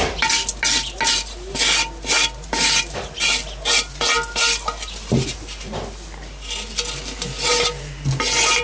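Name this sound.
clay pot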